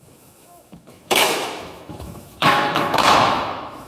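Wooden planks, a two-by-four and a larger board, falling and clattering onto the wooden stage floor: three loud crashes, the first about a second in and two more close together near the end, each trailing off in a long ringing decay.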